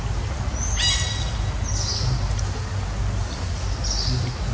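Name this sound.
bird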